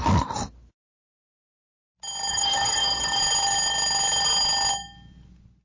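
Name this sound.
alarm clock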